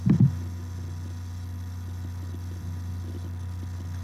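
Two sharp computer mouse clicks in quick succession about a third of a second in, over a steady electrical mains hum on the recording.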